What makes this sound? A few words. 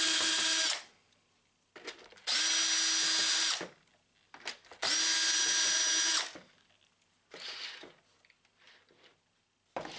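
cordless drill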